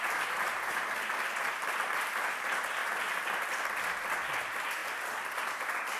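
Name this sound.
audience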